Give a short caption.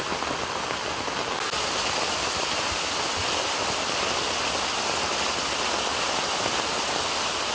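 Heavy rain pouring, with rainwater rushing down stone steps in a steady dense hiss.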